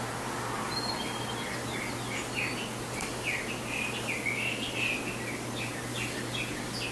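A bird chirping a rapid run of short, high notes over a steady low hum and hiss, with a single faint click about two and a half seconds in.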